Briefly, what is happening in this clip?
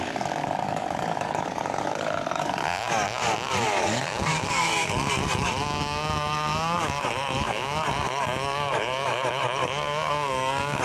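Stihl MS 381 two-stroke chainsaw cutting through a thick rain-tree log at high revs, its pitch repeatedly dipping and recovering as the chain loads up in the cut.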